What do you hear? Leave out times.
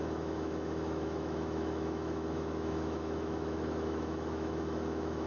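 Cessna 172 piston engine and propeller running steadily, heard from inside the cabin as a constant droning hum with a steady rushing noise underneath.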